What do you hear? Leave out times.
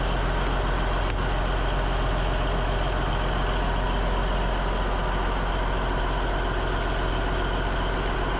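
A fishing boat's inboard diesel engine running steadily with a low, even drone.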